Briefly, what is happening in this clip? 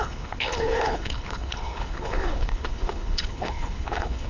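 Chickens clucking.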